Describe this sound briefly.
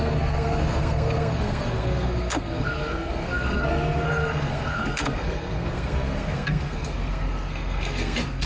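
Engine of a hydraulic boom loader running under load, with a whine that rises and falls as the boom moves.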